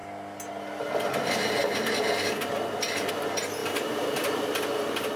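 Electric motor of a homemade Astrié-type grain mill humming as it drives the mill. From about half a second in, a steady rough rasping takes over as the upper granite millstone turns and grinds wheat.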